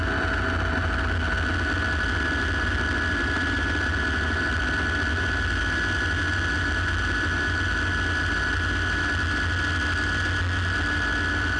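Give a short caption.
Light turbine helicopter in flight, heard from inside the cockpit: a steady high turbine whine over a heavy low rumble.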